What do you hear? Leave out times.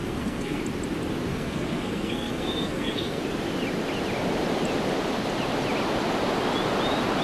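Natural outdoor ambience.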